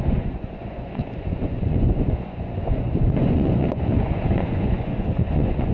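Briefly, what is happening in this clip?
Heavy wind buffeting on a GoPro Hero 2's microphone on the outside of a Jeep Wrangler driving on a sand track, a gusty low rumble that rises and falls.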